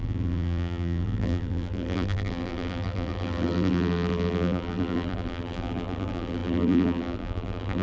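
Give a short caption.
Dirt bike engine running steadily at low revs, with a few sharp knocks.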